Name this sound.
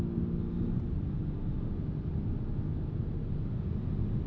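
car engine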